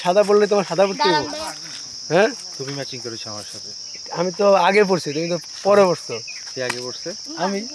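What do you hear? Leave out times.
A steady high-pitched drone of insects, with men's voices talking loudly over it.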